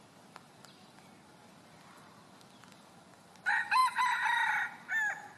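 Red junglefowl cock crowing once, starting about three and a half seconds in: a single short, wavering crow of under two seconds. Before it there is only faint background.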